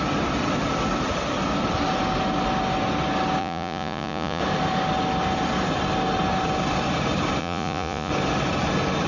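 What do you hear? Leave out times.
Gantry-type CNC grinding machine running as its wheel head works a workpiece on the table.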